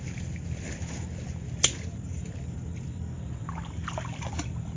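Shallow water sloshing and trickling around a person wading in a flooded paddy field, with one sharp click just under two seconds in.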